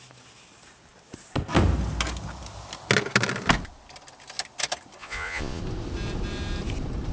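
Knocks, clicks and jangling of someone getting into a car and buckling up, followed by the car's engine running steadily from about two-thirds of the way in.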